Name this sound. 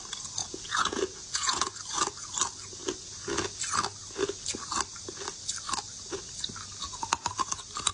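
eating candy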